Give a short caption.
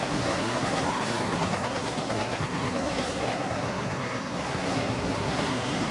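Double-stack intermodal container cars rolling past steadily: steel wheels rumbling on the rail, with faint scattered clicks from the wheels and trucks.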